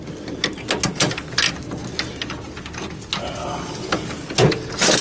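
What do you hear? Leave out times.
Irregular clicks, taps and scrapes of hand tools and metal parts being worked inside an open electrical meter base and breaker panel, with a couple of louder bursts of rustling noise.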